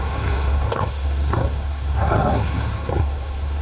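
A sow giving soft, short grunts at intervals to call her newborn piglets as they nurse, the loudest about a second in. A faint low rumble runs underneath.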